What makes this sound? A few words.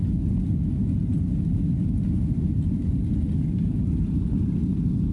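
jet airliner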